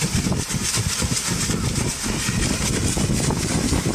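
A large tuna thrashing at the surface of shallow water, throwing up heavy, continuous splashing with a rough, rumbling churn.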